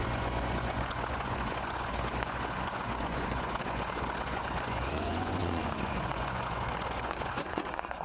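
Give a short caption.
Electric motor and propeller of a HobbyZone Super Cub RC plane in flight, heard from the plane's own onboard camera, buried under heavy wind rush with a faint steady whine.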